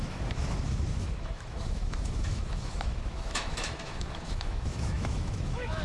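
Outdoor ballpark ambience dominated by wind rumbling on the microphone, with faint crowd voices and a few light clicks around the middle.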